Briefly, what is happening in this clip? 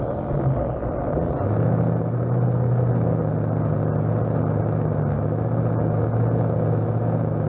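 String trimmer (strimmer) running at high revs, its line cutting grass.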